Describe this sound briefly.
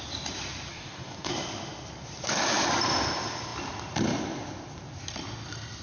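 Badminton rally in a large echoing hall: several sharp racket smacks on the shuttlecock and footfalls on the court.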